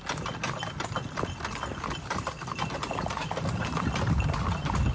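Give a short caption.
Pair of harnessed horses clip-clopping steadily on a dirt and gravel lane as they pull a horse-drawn cart.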